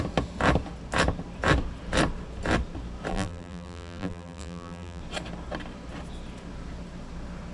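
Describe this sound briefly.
Handheld manual can opener cutting around a tin can's lid: a few separate sharp clicks.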